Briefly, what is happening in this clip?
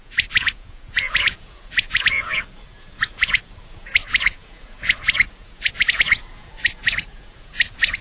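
Bird calls.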